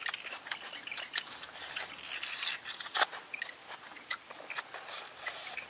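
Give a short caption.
Close-up eating sounds of a person chewing snake curry and sucking the meat off the pieces, with many irregular sharp wet clicks and smacks of the lips.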